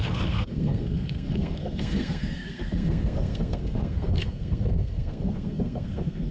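Wind rumbling and buffeting on the microphone out on open water, with a few light clicks scattered through it.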